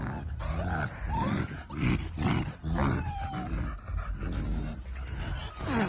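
Micro exotic bully puppies whimpering and squealing, with many short cries that slide up and down in pitch.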